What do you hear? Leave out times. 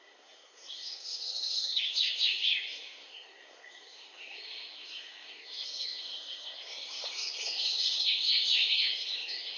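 Silicone spatula scraping and spreading melted chocolate around silicone cupcake liners and a bowl.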